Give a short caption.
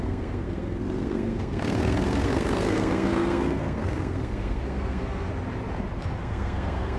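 Steady low engine rumble with a steady pitched hum.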